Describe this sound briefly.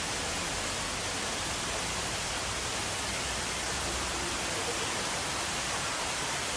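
Man-made waterfalls cascading over artificial rockwork into a lagoon: a steady, even rush of falling water.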